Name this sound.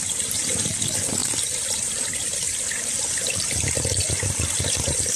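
stream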